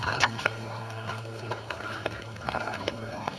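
Several people talking and calling out, with a few short sharp clicks and a steady low hum underneath; a loud shout of "Al" near the end.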